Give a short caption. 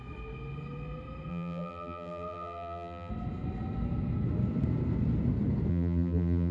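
Subway train pulling away.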